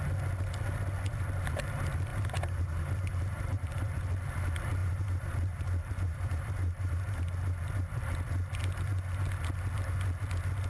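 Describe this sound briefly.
Loud, steady low rumble of wind and road vibration on a handlebar-mounted camera's microphone as a road bike is ridden on rain-soaked tarmac, with a fainter hiss of wet tyres and spray over it.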